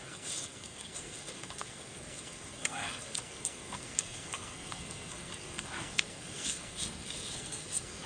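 Close-up eating sounds from someone eating a cooked chicken leg by hand: short wet mouth clicks and lip smacks, with a couple of brief sucking sounds as meat is pulled from the bone, over a steady high hiss.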